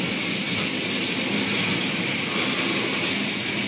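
Automatic car wash working over the car, heard from inside the cabin: cloth brush strips sweeping across the hood and water spraying down, a steady rushing noise.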